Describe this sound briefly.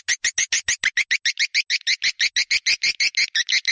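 Swiftlet call recording (a swiftlet-house lure call): a fast, continuous run of sharp, high chirps and twitters, with a few brief breaks.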